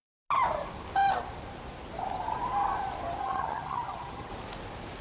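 A flock of common cranes calling in flight: many overlapping trumpeting calls over steady background noise, starting abruptly about half a second in.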